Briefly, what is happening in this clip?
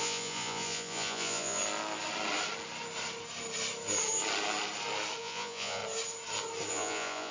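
JR Forza 450 radio-controlled model helicopter in flight: a steady rotor and motor whine with a high tone, its pitch sweeping up and down as the helicopter manoeuvres.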